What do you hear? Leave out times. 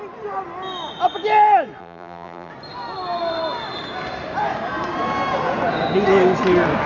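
Coaches and spectators shouting short calls across a large arena, with several sharp, loud peaks standing out.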